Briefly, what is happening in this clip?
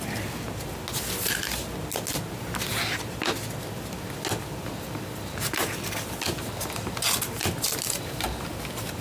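A hand-held stack of Panini Select basketball trading cards being flipped through one card at a time.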